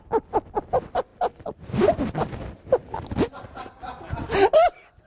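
A man laughing in quick short bursts while a puppy licks his face, with a rustling, hissing noise about one and a half seconds in from the puppy being handled.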